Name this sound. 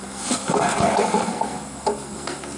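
clicks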